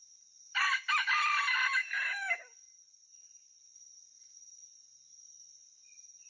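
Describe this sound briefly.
Red junglefowl rooster crowing.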